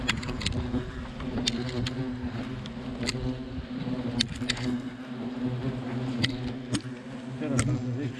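Many agitated European hornets buzzing close by in a steady low drone, their nest having just been disturbed. Scattered sharp ticks sound over the buzzing.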